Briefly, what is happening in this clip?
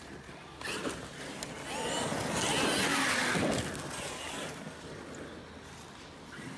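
Arrma Kraton 8S RC monster truck's brushless electric motor whining as it speeds up and slows down over a dirt track, with its tyres scrabbling on the loose dirt.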